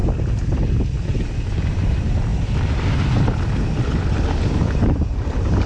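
Wind rushing over an action camera's microphone as a mountain bike descends at speed, mixed with the rumble of its tyres rolling over a dry dirt trail and a couple of light knocks from the bike over bumps.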